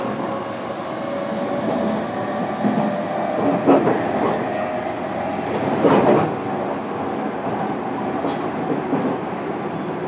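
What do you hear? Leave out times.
Inside a 305 series electric train's motor car running at speed: a steady motor whine that slowly rises in pitch over the rumble of the wheels, with wheels knocking over rail joints several times.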